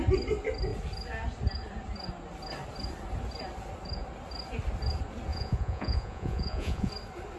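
A cricket chirping steadily: short, high, evenly spaced chirps a little over two a second, over a low background rumble.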